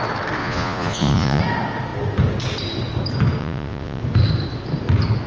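A basketball being dribbled on a gym court: a run of irregular low thuds starting about a second in, with short high sneaker squeaks and players' voices.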